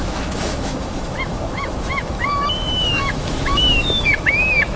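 A flock of wild birds calling, many short arched calls in quick succession, starting about one and a half seconds in and becoming more frequent towards the end.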